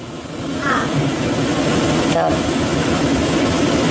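Steady drone of shipboard machinery and ventilation. It swells over the first second and then holds steady.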